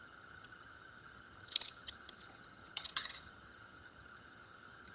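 Light clicks and scrapes of small plastic bushings being handled and fitted onto an RC boat's drive shaft: a cluster about one and a half seconds in and another about three seconds in, over a faint steady high whine.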